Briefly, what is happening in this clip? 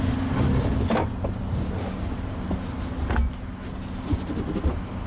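Knocks and clunks of items being handled and set down in a pickup truck bed.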